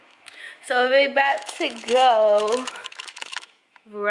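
A woman's voice, unclear words or vocalising, then a quick run of small clicks and rustles near the end.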